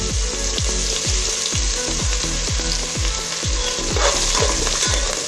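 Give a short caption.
Whole spices and chopped onions sizzling in hot oil in an aluminium pressure cooker, stirred with a steel spoon.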